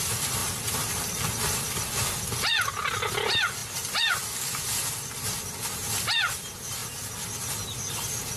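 Cheetahs chirping: four short, high, bird-like chirps, each rising then falling in pitch, between about two and a half and six and a half seconds in.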